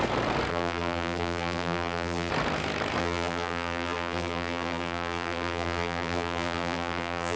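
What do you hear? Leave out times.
Norton Commando Mk III Interstate's 828 cc parallel-twin engine running steadily at road speed, recorded onboard the moving motorcycle and mixed with a constant rush of wind and road noise.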